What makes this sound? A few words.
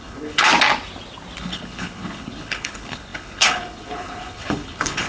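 jigsaw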